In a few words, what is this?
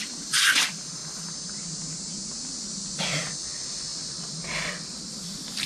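garden hose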